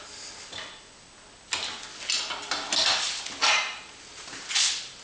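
Metal clinks and clanks of a manual tire changer's duckbill mount/demount head being taken off its bar: a scattered series of short knocks, the loudest near the end.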